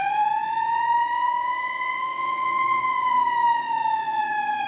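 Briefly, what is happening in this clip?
Road traffic noise as a car drives past.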